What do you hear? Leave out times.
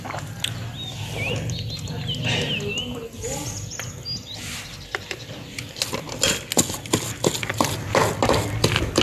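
Wooden pestle pounding seasoned ground-herring paste in an aluminium pot, giving sharp knocks.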